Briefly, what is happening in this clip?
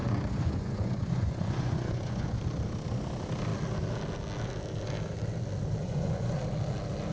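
Hughes 500C helicopter hovering overhead, its rotor and turbine engine running steadily.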